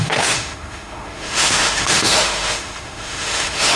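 Airsoft guns firing in short bursts of sharp snaps, with gaps of a second or more between the bursts: one near the start, two around two seconds in, and one near the end.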